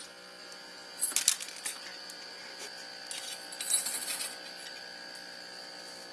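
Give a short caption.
Steady electric hum of a small draught fan sitting on the chimney of a coal-fired gauge 1 live-steam locomotive, drawing the fire while it is being lit. Over it come sharp clicks and a few short rattles as small lumps of coal are handled and put into the firebox.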